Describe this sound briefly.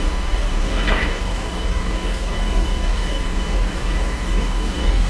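Air-band radio channel with no one talking.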